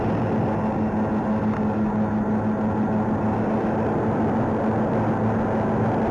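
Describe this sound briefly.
Wind rush and the hum of a Parkzone Mosquito RC model's twin electric motors and propellers, picked up by a camera inside the model's cockpit in flight: loud and steady.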